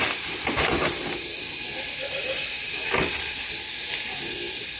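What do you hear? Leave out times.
Insects trilling steadily in a high-pitched hiss.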